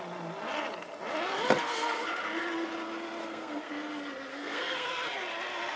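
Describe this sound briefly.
Electric motor and gear whine of a scale RC crawler truck, wavering up and down in pitch with the throttle as it drives through muddy water.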